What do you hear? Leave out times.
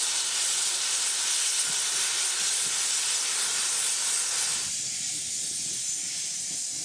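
Small industrial steam tank locomotive moving off with its cylinder drain cocks open, steam hissing loudly, with a few low thumps among the hiss.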